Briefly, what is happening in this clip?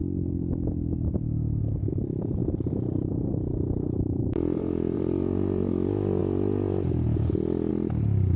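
Trail motorcycle engine revving up and falling back again and again as it is ridden off-road.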